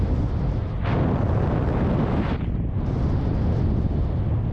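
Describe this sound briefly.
Wind buffeting the camera microphone during a ski descent, a loud steady rumble, with the skis hissing through fresh snow and swelling several times as they carve.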